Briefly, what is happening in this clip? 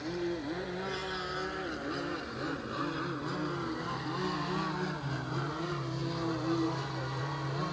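Mystic C5000-R radio-controlled racing boat running at speed on open water, its motor's high pitch rising and falling in long sweeps with the throttle and as the boat passes.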